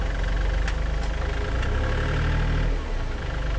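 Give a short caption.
Compact tractor's engine running and revving in surges as its front loader digs into a soil pile.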